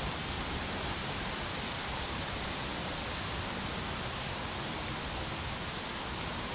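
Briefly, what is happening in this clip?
Steady wind on the microphone: an even hiss with a fluttering low rumble.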